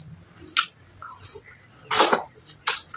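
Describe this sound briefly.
Chewing and crunching of potato chips eaten with rice, heard close up: a string of irregular crisp crackles and clicks.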